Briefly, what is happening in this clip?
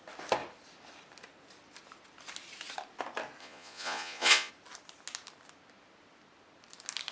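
A smartphone being unboxed by hand: the cardboard box handled and opened and the phone lifted out, with crinkling of plastic wrapping and several sharp taps and clicks.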